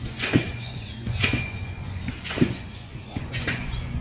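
Trampoline bouncing: four thuds with a whoosh, about a second apart.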